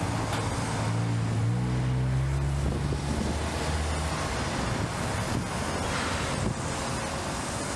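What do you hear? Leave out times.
Caterpillar 336E excavator's diesel engine working hard as it loads demolition debris with its grapple.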